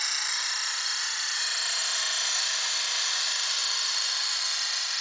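Tornado spheres, two welded steel ball bearings, spinning at high speed on a glass makeup mirror: a steady high-pitched whir.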